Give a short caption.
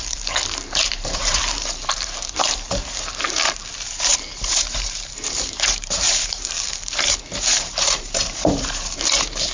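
Soft yeast dough being kneaded by gloved hands in a glass bowl: a busy, irregular run of sticky crackles and slaps.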